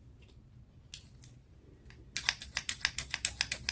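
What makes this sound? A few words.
lock cylinder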